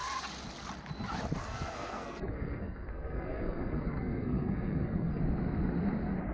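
Arrma Senton BLX radio-controlled short-course truck, running a Kraton 6S brushless motor and ESC, driven fast through deep flood water: a steady rushing splash of its tyres churning and spraying water, with wind buffeting the microphone.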